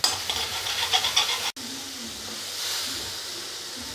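A metal spatula scraping and stirring in a steel kadai of onion-and-spice masala frying in oil, about three or four strokes a second; after a break about one and a half seconds in, only the steady sizzle of the frying.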